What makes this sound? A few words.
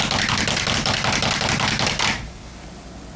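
clicks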